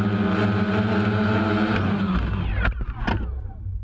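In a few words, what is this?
drone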